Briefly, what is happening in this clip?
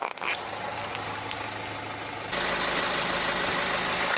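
Hard plastic toy vehicles cracking and crunching under a car's tyre in several short bursts, between stretches of the car's engine idling.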